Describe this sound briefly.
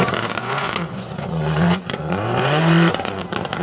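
Subaru Impreza WRX STI rally car's turbocharged flat-four boxer engine revving hard, its pitch rising and falling with throttle and gear changes.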